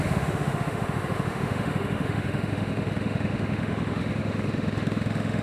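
Small engine of a klotok racing boat running steadily, with a fast, even beat.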